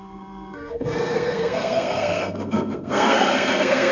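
Carvera desktop CNC mill's motors working through an automatic tool change. A steady multi-tone motor whine drops in pitch just before a second, then gives way to a quiet mechanical whirring that breaks off briefly near the three-second mark.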